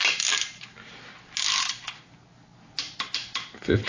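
Torque wrench ratchet clicking as it is swung back and forth to run down an LS3 main-cap bolt, with a short rasp of faster ratcheting about one and a half seconds in.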